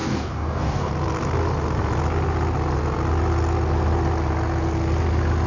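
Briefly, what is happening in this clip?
Drag racing car engine running at low revs with a steady low rumble.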